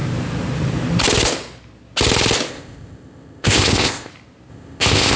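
Airsoft gun firing full-auto with its muzzle in a chronograph: four short bursts at about 20 rounds a second, each under a second long, the last a little longer.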